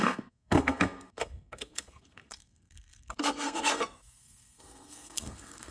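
Handling noises as a power plug is pushed into an electric griddle, its cord rubbing on fabric, with a few sharp knocks. About three seconds in, a metal spoon scrapes a scoop of food onto the nonstick griddle plate, and a faint sizzle starts under it near the end.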